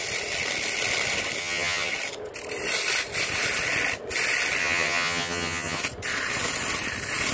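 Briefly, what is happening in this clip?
Turning tool cutting a jackfruit wood blank spinning on a lathe.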